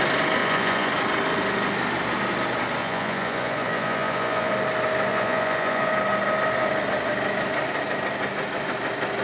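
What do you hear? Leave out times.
Skoda SD160 heavy-duty lathe running, turning a workpiece.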